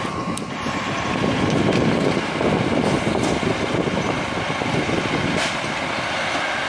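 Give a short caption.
Fire engines running at the scene.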